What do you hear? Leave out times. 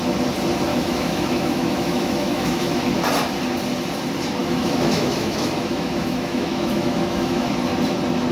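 Steady, loud running noise of a commercial kitchen wok station, its extractor hood fan and gas wok burner going together.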